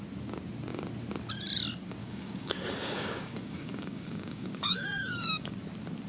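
Kitten mewing: a short, faint, high-pitched mew about a second in, then a louder mew about four and a half seconds in that falls in pitch.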